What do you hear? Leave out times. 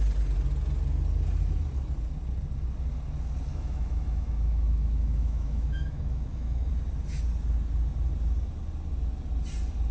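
Steady low rumble of heavy trucks and cars idling and creeping in slow, stop-and-go traffic, heard from inside a car, with a few brief sharp sounds scattered through.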